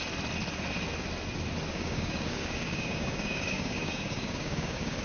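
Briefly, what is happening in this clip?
Black Hawk military helicopter running steadily close by: a fast, even rotor chop with a thin, steady high turbine whine over it.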